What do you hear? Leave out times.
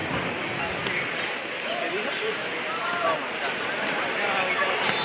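Steady hubbub of a stadium crowd, with scattered voices calling out over it during a beach volleyball rally.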